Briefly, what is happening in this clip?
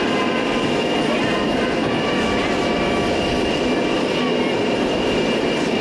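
Steady aircraft engine noise with a faint whine, mixed with crowd voices, starting abruptly from silence.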